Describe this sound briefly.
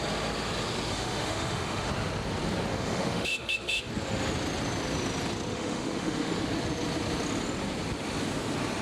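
A column of large modern farm tractors passing at road speed, their diesel engines and big tyres making a steady loud rumble.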